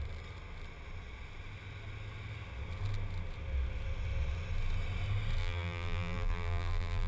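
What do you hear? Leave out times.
Wind and road rumble on a GoPro mounted outside on a moving car's hood.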